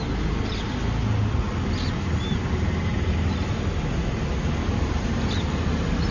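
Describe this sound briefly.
Steady low rumble of road traffic on a flyover below, with scattered short, high bird chirps.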